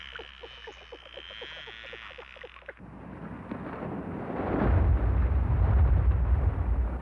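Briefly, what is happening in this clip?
Bottlenose dolphin sounds.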